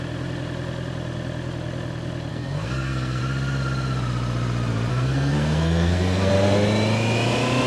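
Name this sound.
motorcycle engine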